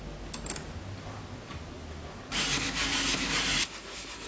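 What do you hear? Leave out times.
Handling noise from a coated-canvas handbag.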